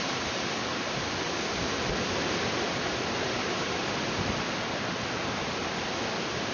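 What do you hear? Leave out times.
Strong wind of a Hurricane Ike wind storm rushing through trees.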